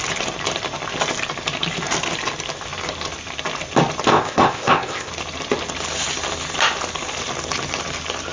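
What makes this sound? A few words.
boiling jam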